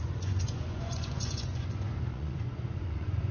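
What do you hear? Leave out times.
Scattered plastic clicks and rattles as a scooter's body trim is worked loose with a screwdriver and pulled off by hand.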